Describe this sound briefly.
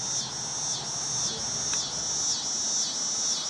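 Neotibicen winnemanna cicada calling.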